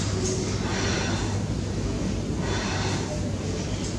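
A woman's audible breathing through the nose, several forceful breaths, inhaling and exhaling in time with a lying yoga leg-extension exercise, with a longer breath about three seconds in. A steady low hum runs underneath.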